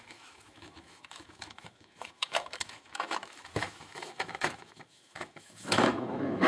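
Handling noise from a Super 8 camera's film compartment and a plastic Kodak Super 8 film cartridge being taken out: scattered small clicks and plastic rattles, with a louder rustling clatter about five and a half seconds in.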